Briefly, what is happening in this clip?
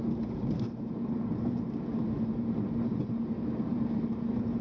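Car driving at freeway speed, heard from inside the cabin: steady road and engine noise with a constant low hum under the sound of the tyres.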